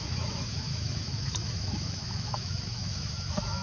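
Outdoor ambience: a steady low rumble of wind on the microphone under a steady high hiss, with a few faint clicks. Near the end a chicken starts to call.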